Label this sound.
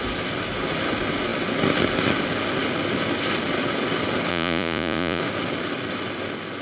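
static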